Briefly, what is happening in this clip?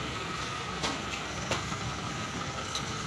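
An Indian Railways express train's coaches running past close by without stopping: steady rolling noise from the wheels on the track, with a steady high whine and irregular clicks and clatter.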